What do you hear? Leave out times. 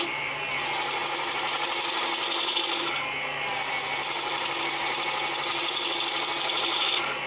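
Turning tool cutting into a spinning figured maple bowl blank on a wood lathe: a steady scraping hiss of wood being shaved away, broken by short pauses as the tool lifts off between passes.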